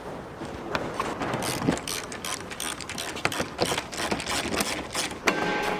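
A screwdriver working the quarter-turn fasteners on a Cirrus SR22's upper engine cowling: a run of irregular clicks and rattles, then a louder scrape about five and a half seconds in as the cowl panel is released.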